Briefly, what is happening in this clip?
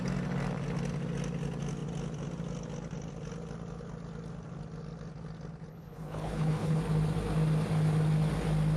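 Piston engine of a light propeller airplane running as it taxis past on the ground.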